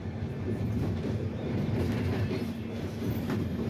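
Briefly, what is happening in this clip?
Passenger train running, heard from inside its rear carriage: a steady rumble of wheels on rail.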